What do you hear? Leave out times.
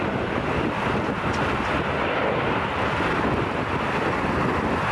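Airbus A321-211's CFM56 turbofan engines at high power as the jet rolls down the runway, a steady loud rushing roar.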